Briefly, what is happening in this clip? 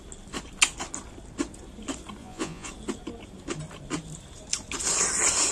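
A hand mixing rice and chicken curry on a steel plate: many small wet squelches and clicks as the fingers work the food and tick against the metal.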